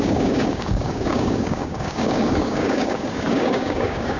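Wind rushing and buffeting the microphone of a camera moving down a snow slope, mixed with a snowboard scraping and carving over the snow, with low thumps about a second in and again near the middle.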